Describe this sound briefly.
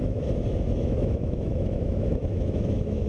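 Heavy wind rushing over the microphone on a moving Suzuki Bandit motorcycle, with the inline-four engine humming underneath.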